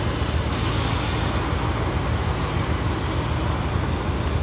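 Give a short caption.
Passing cargo ship's diesel engine and propeller running as a steady low drone, with the hiss of churning wash from its stern.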